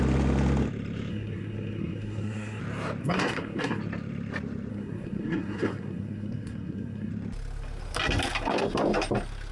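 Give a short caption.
A few sharp knocks.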